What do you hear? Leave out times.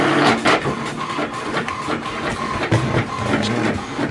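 HP Envy 6030 inkjet all-in-one printer running a black-and-white copy job.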